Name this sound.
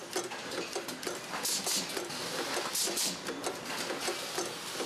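factory machinery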